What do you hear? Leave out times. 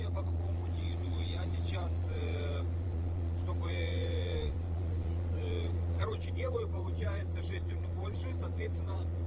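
Steady low drone of a UAZ Patriot cruising on a paved highway, heard from inside the cab: engine and road hum with a constant pitch.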